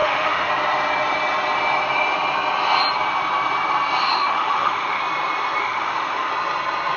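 Roco H0-scale model of the ČD 'Taucherbrille' diesel locomotive running along the layout track, giving a steady whirring running sound. Two brief high sounds come about two and a half and four seconds in.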